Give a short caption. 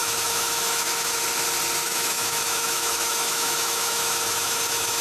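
Belt grinder running with a 120-grit belt over a soft silicone contact wheel: a steady motor whine over belt hiss.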